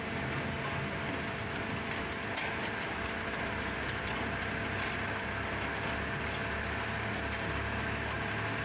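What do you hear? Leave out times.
Vertical concrete mixer pump running: a steady mechanical drone with a constant hum, broken by a few sharp knocks.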